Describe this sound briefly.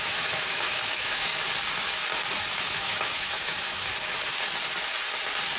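Food frying in a pan.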